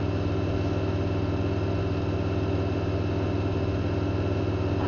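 Oven running at 180 °C with a steady low hum.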